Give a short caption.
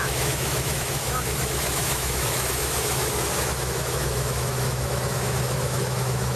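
A boat's engine running steadily under way, a constant low hum, with a rush of wind and wake water over it.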